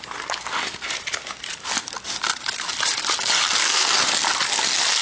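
Plastic packaging crinkling and a cardboard box flap rustling as a spare camera battery is slid out of its small retail box in a plastic wrapper. The crinkling grows louder about halfway through.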